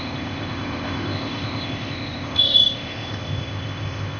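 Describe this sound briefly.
Road traffic.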